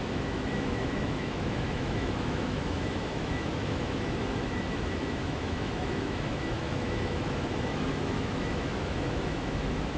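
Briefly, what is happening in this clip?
Steady rumble and hiss of an underground metro station's background noise, with a faint steady high-pitched tone over it.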